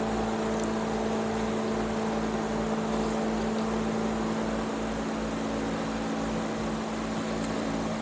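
Steady electrical hum with a faint even hiss; no distinct handling sounds stand out.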